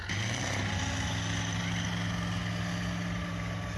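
Heavy off-road truck's diesel engine: a short loud rush of noise about a third of a second in, then the engine running steadily with a deep, even drone.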